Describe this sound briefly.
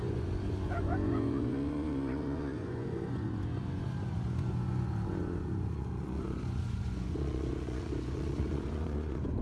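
Small dirt bike engines running on the move: a steady low engine note throughout.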